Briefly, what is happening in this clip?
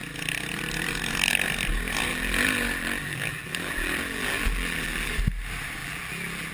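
Honda CRF450R's four-stroke single-cylinder motocross engine running hard under the rider.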